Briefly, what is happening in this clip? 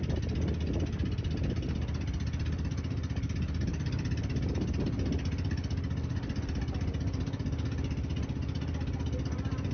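Engine of a motorized outrigger boat (bangka) running steadily underway, with water rushing past the hull and bamboo outriggers.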